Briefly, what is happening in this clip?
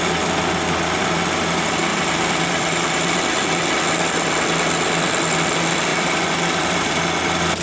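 John Deere sub-compact tractor's three-cylinder diesel running steadily at working speed, driving a PTO-powered Baumalight 1P24 stump grinder whose cutting wheel is chewing into a tree stump.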